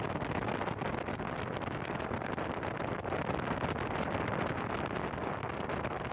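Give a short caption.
Steady rush of wind over the microphone of a camera mounted outside a moving car, mixed with road noise.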